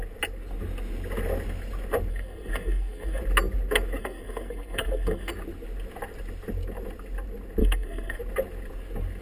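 Wind buffeting the microphone, and choppy waves slapping and splashing against a small boat's hull as it runs through rough water. The slaps come at irregular intervals and are sharp, the loudest about three and a half and seven and a half seconds in.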